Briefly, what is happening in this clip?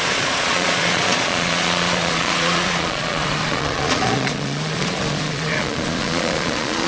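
Nissan Patrol 4x4's engine working hard under heavy load as it powers through deep mud.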